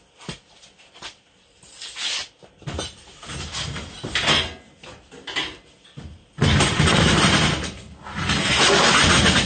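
Welded metal-tube trike frame being set down and slid across a wooden worktable: scraping and knocking noises, loudest over the last three seconds.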